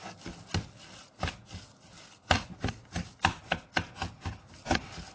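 Metal spoon stirring a crumbly butter-and-sugar mixture in a stainless steel pot: sharp clicks and scrapes of spoon against the pot. They come sparsely at first, then several a second from a little before halfway through.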